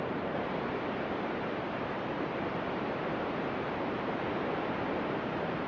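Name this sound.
radio receiver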